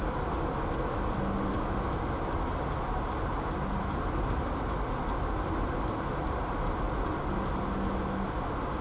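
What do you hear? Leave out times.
Steady road noise inside a car cruising at highway speed: tyre and wind noise, even in level and heaviest in the low end.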